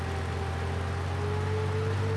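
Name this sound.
bulldozer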